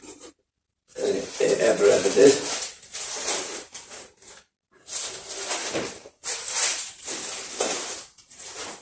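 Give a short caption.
A man's wordless murmurs and breathy noises in short bursts with pauses between them.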